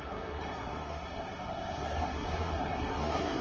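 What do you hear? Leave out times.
Subway train approaching through the tunnel, its rumble growing steadily louder.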